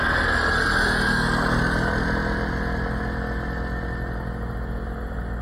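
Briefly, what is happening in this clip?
Two motorcycles passing close by one after the other.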